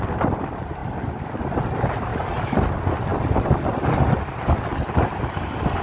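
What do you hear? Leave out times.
Wind buffeting the microphone of a moving motorcycle, in uneven gusts, over a steady rumble of engine and road noise.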